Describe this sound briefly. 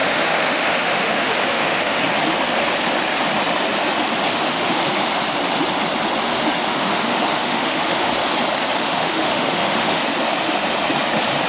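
Steady rush of flowing water, running evenly without a break.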